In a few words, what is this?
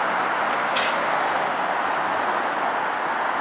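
traffic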